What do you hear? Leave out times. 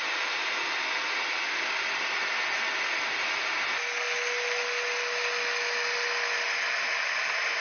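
Electric drill clamped upright in a drill stand and used as a homemade spindle sander, its motor running steadily while a sanding drum in the chuck smooths the edges of a cut board piece.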